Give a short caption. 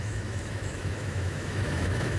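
Small Toyota hatchback on the move.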